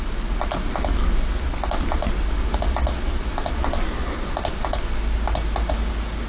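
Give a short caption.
Computer mouse clicking repeatedly, mostly in quick pairs of clicks, as line after line is picked and offset in a CAD drawing.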